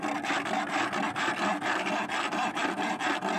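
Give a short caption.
Iron rod (bakal) being rasped in a fast, unbroken rhythm to send noise into the seabed and drive sea worms (sasing) out of the sand.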